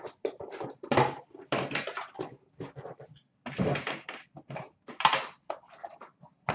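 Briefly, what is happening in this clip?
Plastic shrink wrap being torn and crumpled off a trading card box.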